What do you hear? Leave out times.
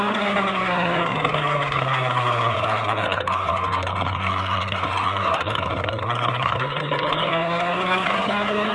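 Go-kart engine heard from on board, its pitch climbing as it accelerates out of corners and dropping as it comes off the throttle into the next, over and over through the lap.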